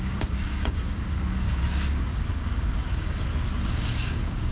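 Three quick, sharp knocks of a meat cleaver chopping cooked meat on a wooden chopping block in the first second, over a steady low rumble of street traffic.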